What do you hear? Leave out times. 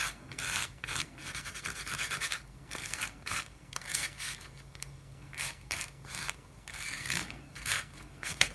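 A small plastic knife scraping and spreading navy blue acrylic paint across a collaged paper page in many short, quiet strokes.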